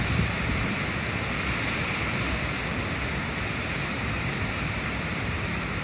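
Heavy rain and strong gusting wind of a severe thunderstorm, a steady rush of noise with wind buffeting the microphone.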